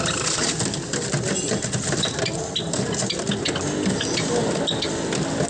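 A flock of Java sparrows feeding from wooden seed boxes: a dense patter of small pecking clicks, with a few short high chips from the birds.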